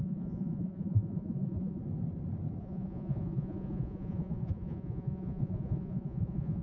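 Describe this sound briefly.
Steady low rumble of a Boeing 747-8's passenger cabin in cruise flight, a mix of airflow and engine noise.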